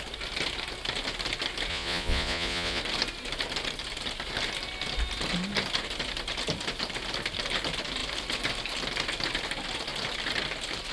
Underneath the roof of one of the park stores - heavy rain
international sound scapes - topographic field recordings and social ambiences